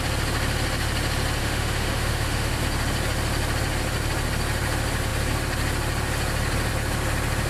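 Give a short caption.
Engine running steadily with a low hum, under a continuous hiss of water spray and wind.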